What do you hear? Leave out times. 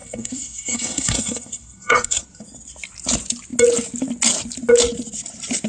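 Wooden dal masher churning cooked spinach dal in a metal pot: a run of knocks against the pot, some leaving a short metallic ring, with wet mashing in between.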